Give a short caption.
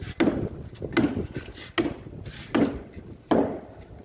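Hammer and chisel knocking into a plastered masonry wall, chiselling out the cracks so they can be filled with cement.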